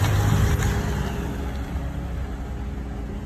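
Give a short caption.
A 2015 Toyota Harrier with a 2.0-litre petrol engine pulls away at low speed and drives past.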